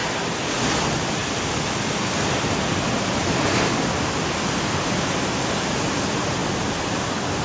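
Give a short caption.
Sea surf breaking on a rocky shore: a steady rushing wash that swells and eases a few times.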